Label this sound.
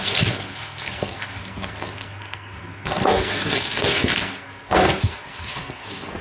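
plastic wrap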